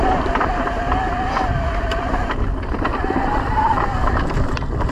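Mountain bike being ridden down a dirt trail: a steady rumble of tyres and wind with a wavering hum, broken by sharp clicks and knocks from the bike over bumps.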